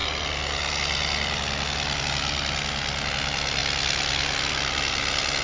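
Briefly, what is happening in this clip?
Blackburn Type D monoplane's single rotary engine, a Gnome, running steadily as the 1912 aircraft flies past.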